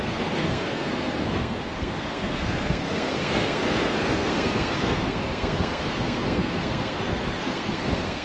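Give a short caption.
Sea surf breaking on a rocky shore, with wind buffeting the microphone; the noise swells and eases slowly with no distinct events.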